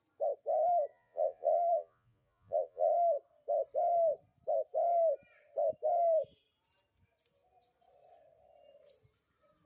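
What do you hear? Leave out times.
A spotted dove coos loudly at close range, repeating its phrases in runs of several notes with short pauses between them.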